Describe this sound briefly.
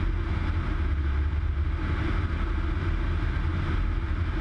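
Single-engine high-wing light airplane in flight: its piston engine and propeller drone steadily under heavy wind buffeting on a camera mounted outside the aircraft.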